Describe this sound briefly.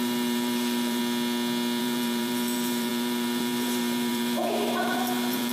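Steady electrical mains hum, several even tones held without change.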